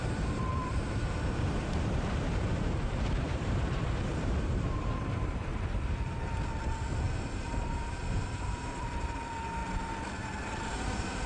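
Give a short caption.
Riding noise from a Sur Ron electric dirt bike in city traffic: a steady low rumble of wind and road noise with the electric motor's thin whine rising and falling with speed.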